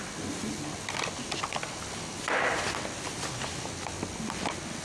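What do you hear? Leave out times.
A scatter of light clicks and knocks from handling.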